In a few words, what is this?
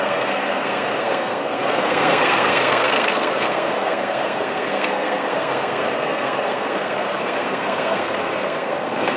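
boat engine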